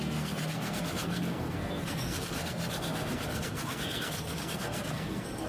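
Food being rubbed quickly up and down a metal box grater: a rapid, even run of rasping strokes.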